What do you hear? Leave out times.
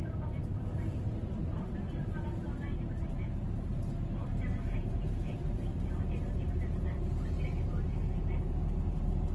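Steady low rumble of a moving bus's engine and road noise, heard inside the bus.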